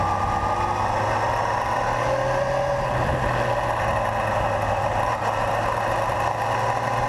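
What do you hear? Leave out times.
Kawasaki Zephyr air-cooled inline-four motorcycle engine running on the road, its pitch climbing slowly as it pulls.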